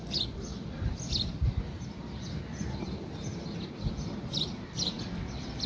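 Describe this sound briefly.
A rooster dust-bathing in dry soil, making soft scuffles and feather-shaking rustles.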